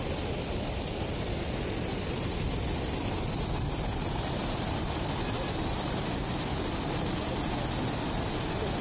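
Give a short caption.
Loud, steady rush of brown floodwater pouring across a flooded road and cascading over its edge.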